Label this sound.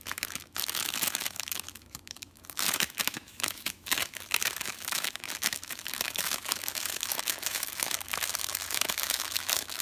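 plastic wrapper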